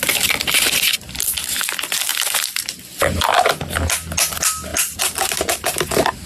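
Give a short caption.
Close-miked clicking and tapping of dry hamster snacks and hard plastic: milk biscuit sticks handled with chopsticks and a latched plastic food box being handled.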